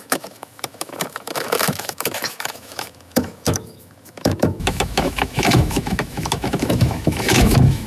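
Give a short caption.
Plastic center-console trim and shift boot of a 2012 Kia Optima being handled and pressed into place around the gear shifter: scattered clicks and rattles.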